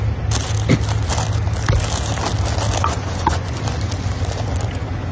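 A plastic tobacco pouch crinkles as it is handled, with a few sharp clicks and taps, over a low steady hum.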